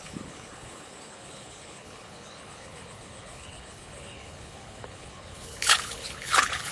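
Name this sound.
water splashing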